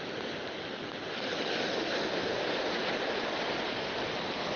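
Small waves breaking and washing up a beach: a steady rush of surf that swells about one and a half seconds in and then eases a little.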